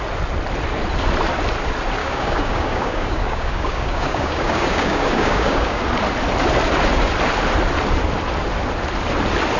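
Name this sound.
lake waves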